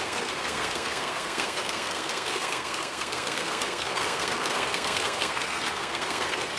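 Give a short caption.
Steady rainfall: an even, unbroken hiss of countless drops, mostly high-pitched with little low rumble.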